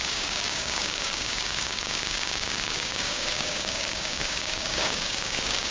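Steady hiss and crackle of an old film soundtrack, with a faint wavering tone that drifts slowly up and down beneath it.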